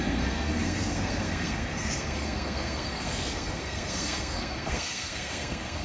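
Long freight train of tank cars and boxcars rolling steadily past on steel wheels, with a thin high wheel squeal coming and going in the second half.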